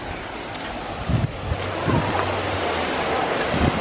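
Wind buffeting the microphone in a dense, steady rush that grows louder about a second in, with a few low thumps of handling.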